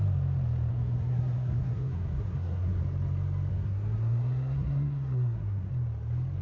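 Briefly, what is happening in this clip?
John Deere tractor's diesel engine held at high revs while its rear wheels spin in deep, flooded mud.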